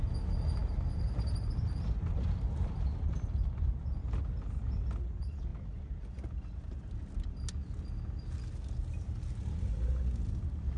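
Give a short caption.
Steady low rumble of a car's engine and tyres on the road, heard from inside the cabin while driving in traffic.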